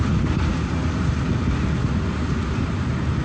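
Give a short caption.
Zoomlion FH100E tracked rice combine harvester running steadily as it cuts rice: a continuous engine hum with the machine's working noise, holding even throughout.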